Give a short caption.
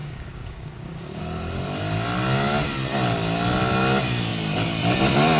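Dirt bike engine riding along a paved street, revving up and down again and again as the rider works the throttle.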